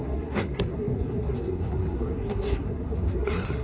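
Felt-tip marker writing on a whiteboard: a few short, faint scratching strokes, over a steady low electrical hum.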